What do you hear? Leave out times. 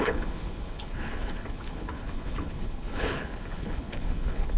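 A few faint clicks and light handling rustles as a 25 mm eyepiece is fitted into the focuser of a Sky-Watcher 8-inch Dobsonian telescope, over a low steady rumble.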